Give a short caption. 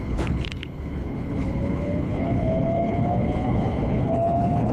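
Keikyu New 1000 series electric train pulling away from a standstill, heard inside the passenger car.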